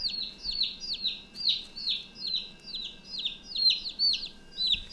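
A baby chick peeping loudly and repeatedly, about three high, downward-sliding peeps a second.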